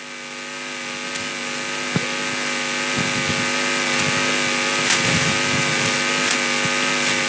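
Steady electrical mains hum from the microphone and sound system, slowly swelling in level through a pause in the speech, with a few sharp clicks.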